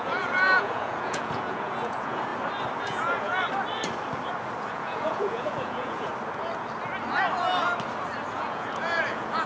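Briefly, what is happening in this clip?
Distant players and spectators shouting and calling over a soccer pitch, short overlapping calls throughout.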